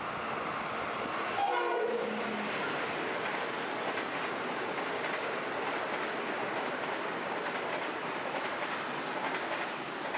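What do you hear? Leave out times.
Metro-North electric multiple-unit commuter train running through the station express, with loud, steady wheel-and-rail noise.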